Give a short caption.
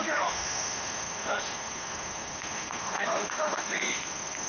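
Steady high-pitched shrill of summer cicadas filling the air.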